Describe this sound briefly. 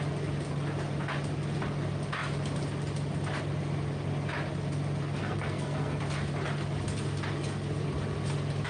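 Indesit IDC8T3 condenser tumble dryer running: a steady motor hum with scattered light knocks and clicks at irregular moments throughout.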